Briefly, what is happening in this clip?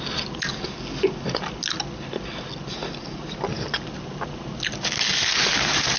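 Close-miked biting and chewing of crunchy fried food.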